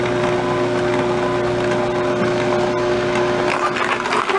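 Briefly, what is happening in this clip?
Electric juicer running with a steady motor hum as it presses fruit and vegetables.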